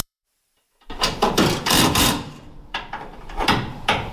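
Socket ratchet clicking in repeated short strokes, tightening a mounting bolt that is going in tight. A second of dead silence comes just before it begins.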